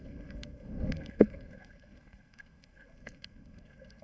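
Water swirling against an underwater camera, with a low rumbling swell about a second in and a sharp loud knock just after it. Faint scattered clicks crackle throughout.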